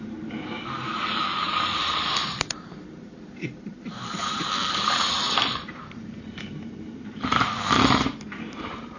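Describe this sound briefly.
A man snoring through his open mouth in deep sleep.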